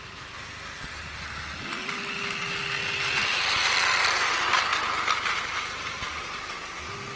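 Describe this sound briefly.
Plarail battery toy train, the Meitetsu 1000 series Blue Liner, running on plastic track.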